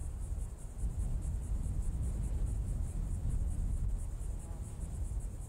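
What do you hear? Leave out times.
Crickets chirping in a steady, fast, even trill over a low rumble of outdoor ambience.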